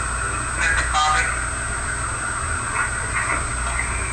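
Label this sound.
recorder playback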